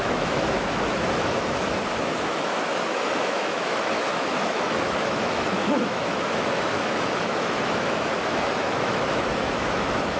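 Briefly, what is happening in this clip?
Heavy rain pouring onto a street and running off the road surface: a loud, steady, dense hiss with no letup.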